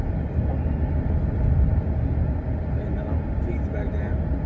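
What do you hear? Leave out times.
Steady low road and engine rumble inside a moving car's cabin, with faint talk from the occupants.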